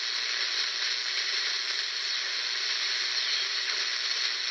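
WWII BC-454B shortwave receiver giving a steady hiss of band noise as it is tuned between stations, with a faint whistle sliding down in pitch about three and a half seconds in.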